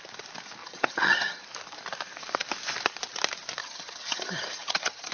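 Rain falling on a small tent, heard from inside: many irregular drop ticks over a steady hiss, with a louder rustle of tent nylon about half a second in.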